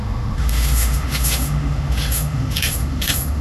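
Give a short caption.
Glass salt shaker shaken over eggs in hollowed bread rolls in several short crisp rattling bursts.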